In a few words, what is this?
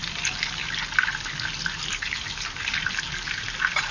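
frying oil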